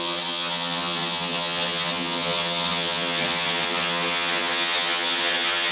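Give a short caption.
Supercharged engine of a super modified two-wheel-drive pulling truck at full throttle, dragging a weight-transfer sled.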